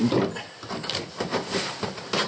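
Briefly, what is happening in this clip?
Handling noises: scattered knocks and rustling.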